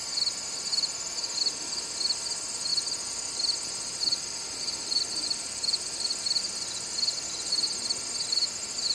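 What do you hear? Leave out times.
Evening insects calling in a field.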